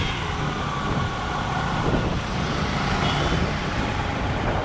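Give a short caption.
Motorcycle engine running steadily while riding, with road and traffic noise around it.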